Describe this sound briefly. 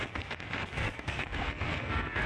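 Aerial fireworks display: dense, continuous crackling from glittering shells, over a stream of low booms.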